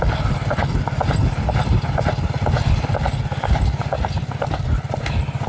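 A ridden horse's hooves clip-clopping at speed on a hard dirt track, a quick even rhythm of about four or five hoofbeats a second, over a steady low rumble.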